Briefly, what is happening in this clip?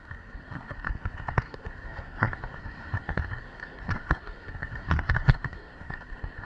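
Skis hissing and scraping over groomed snow on a downhill run, with many sharp clicks and knocks throughout.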